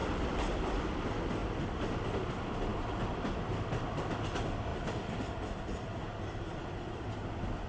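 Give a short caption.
El Chepe passenger train running on its rails, heard from aboard: a loud, steady rumble of wheels and cars with scattered sharp clicks.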